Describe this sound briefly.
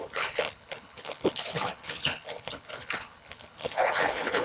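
Disposable rubber exam gloves being pulled onto the hands: rustling and stretching of the glove material, with a few sharp snaps.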